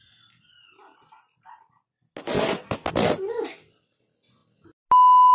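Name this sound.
test tone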